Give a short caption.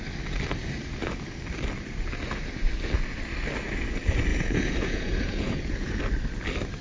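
Wind buffeting the microphone as a low rumble, with irregular crunching footsteps in packed snow.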